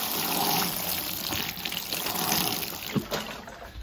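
Water showering from a plastic watering can's rose onto potted seedlings in a plastic basin, a steady splashing patter that dies down near the end.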